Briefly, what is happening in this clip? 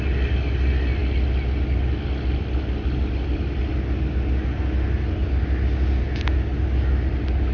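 Steady low engine drone, with crows cawing now and then.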